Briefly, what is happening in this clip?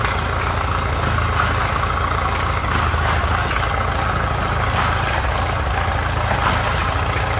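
An engine idling steadily, with an even low beat.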